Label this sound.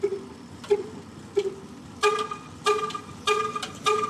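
diesel engine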